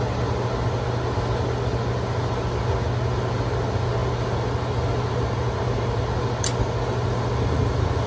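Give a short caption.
Trane gas furnace running with its cabinet open.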